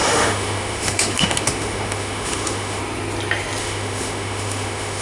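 Metal fork working through a mashed potato topping in a ceramic baking dish: a few light clicks of the fork against the dish about half a second in and another near the middle, over a faint steady hum.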